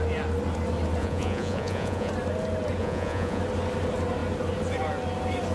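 A motorboat engine running steadily, a low drone with a constant hum above it, under the chatter of people's voices.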